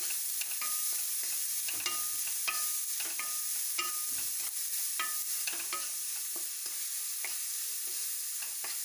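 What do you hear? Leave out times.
Chopped cabbage, beans, capsicum and carrot sizzling in a little oil in a kadhai.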